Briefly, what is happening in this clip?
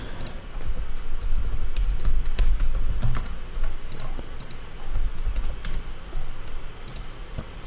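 Irregular clicking of a computer mouse and keyboard.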